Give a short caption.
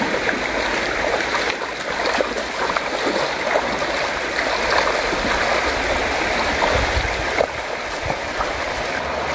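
Shallow river running fast over stones, a steady rushing of water, with irregular splashes of feet wading through it.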